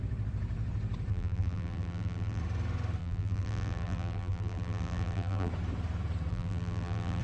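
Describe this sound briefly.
Ski-Doo Expedition SE snowmobile engine running while riding a snowy trail, heard from the rider's seat.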